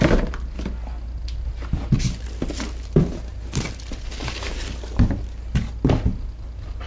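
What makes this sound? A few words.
packing material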